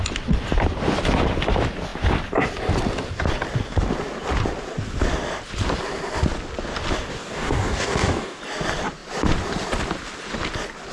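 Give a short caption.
Hiking boots walking steadily on a rocky, muddy forest trail, in irregular footfalls with a few louder thuds.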